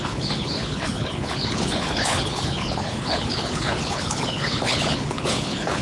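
Sheepadoodle puppies playing, with faint high squeaks and yips scattered throughout. There is a sharp click a little under two and a half seconds in, and a louder short puppy cry near the end.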